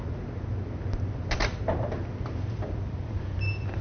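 Camera shutter release clicking as the shot is taken with the studio flash: two sharp clicks about half a second apart, the second louder. A short high beep sounds near the end.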